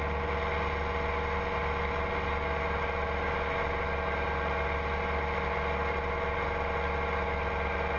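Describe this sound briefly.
Engine of a flex-wing ultralight trike running at a steady cruise in flight, a constant unchanging drone.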